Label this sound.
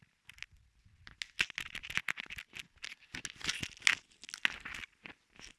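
microphone noise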